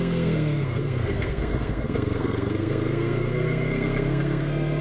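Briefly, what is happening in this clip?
Yamaha R3's parallel-twin engine through an Akrapovič slip-on exhaust, heard close up from the tail section while riding. The engine note climbs and drops back again and again as the bike pulls away, shifts and slows.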